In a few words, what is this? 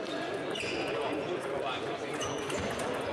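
table tennis ball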